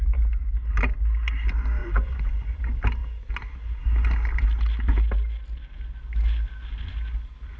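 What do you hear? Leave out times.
Mountain bike rolling along a rough lane: a steady low rumble of wind on the microphone, with scattered clicks and rattles from the bike and its tyres on grit.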